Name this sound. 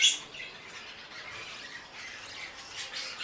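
budgerigar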